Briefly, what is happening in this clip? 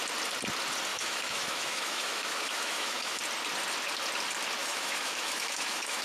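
Steady rain falling.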